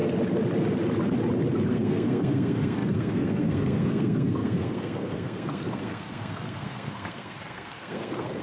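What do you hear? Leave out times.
Heavy rain falling.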